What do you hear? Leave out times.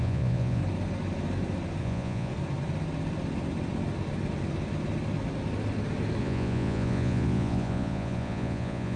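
Road traffic: engines of passing vehicles going by in a steady stream.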